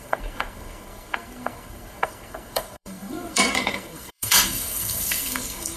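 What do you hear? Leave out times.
A metal fork tapping and scraping on a ceramic plate while mashing soft food, a run of light clicks.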